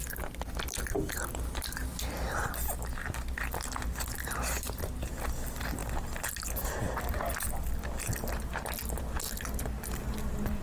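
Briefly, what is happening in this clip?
Close-miked mukbang eating: wet chewing and smacking, with biting and crunching into curried meat on the bone. Sharp clicks are scattered throughout, a few of them louder, over a steady low hum.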